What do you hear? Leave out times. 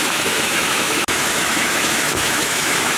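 Steady rush of a small waterfall splashing into a rock pool.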